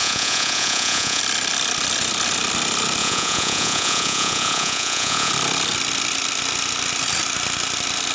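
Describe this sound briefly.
Corded electric demolition hammer chiselling into a concrete slab: a continuous, rapid, steady hammering.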